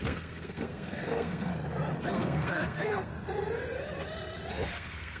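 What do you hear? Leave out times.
Traxxas X-Maxx electric RC monster truck driving, its motor whine rising and falling in pitch as it speeds up and slows.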